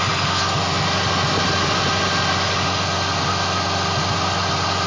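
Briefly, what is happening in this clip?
The four-cylinder diesel engine of a Kubota DC-70 combine harvester running steadily, heard up close. The owner listens to it for an unusual sound because it blows black smoke and loses power, a fault he suspects lies in the fuel injection pump.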